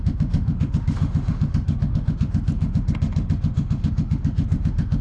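Outrigger fishing boat's engine running steadily, with a fast, even pulsing beat.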